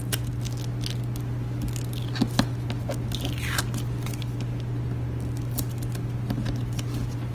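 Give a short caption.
Double-sided tape liner being picked at with a fingernail and peeled off card stock: faint scattered clicks and ticks.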